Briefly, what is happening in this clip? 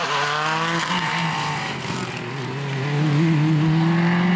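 Rally car engines under hard acceleration: the pitch climbs and breaks off as at a gear change.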